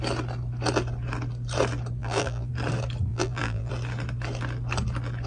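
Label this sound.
chewing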